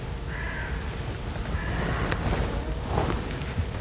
Fen Covert, Halesworth, UK - Tawny owl in the darkening wood
Walking back at dusk through the marshy, spooky wood, I move quickly hoping to outrun the mosquitoes. Planes are always overhead and crows crow in the tree tops. Suddenly I hear an owl and stop. The call gets closer and all at once a dark shape flies across my path and zigzags away into the darkness between the trees. Maybe it was a trick of the fading light but it was much bigger than I expected. Western Europe is losing its bird populations fast. For future listening I want to be able to hear them still.
18 July 2018, ~21:00